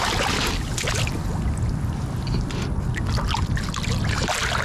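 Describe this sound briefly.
Water sloshing and splashing in a few irregular bursts as a caught gar is let go, over a steady low rumble.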